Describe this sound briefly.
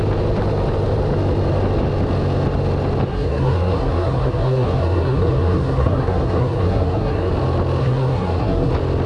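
BMW GS adventure motorcycle engine running under way, heard from the handlebars with wind and road noise.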